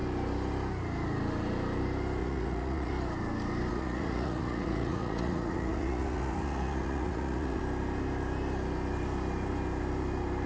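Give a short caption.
ATV engine running steadily on light throttle while riding, its pitch rising and falling only slightly.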